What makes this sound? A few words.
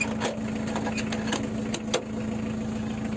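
diesel engine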